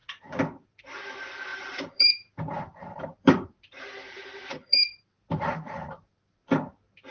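Mountz ECT transducerised electric screwdriver running down screws: three runs of about a second each, the last starting near the end. Each of the first two runs is followed by a short controller beep that signals the fastening is OK, and small handling clicks and knocks fall between the runs.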